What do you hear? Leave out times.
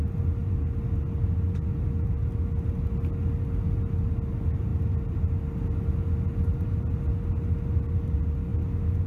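Steady cabin noise of an Airbus A320-family airliner on approach with flaps extended: a low rumble of engines and airflow, with a constant hum over it.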